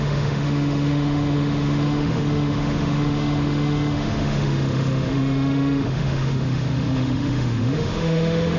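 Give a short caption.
Renault 5 Turbo 2's mid-mounted turbocharged four-cylinder race engine heard from inside the cabin under racing load.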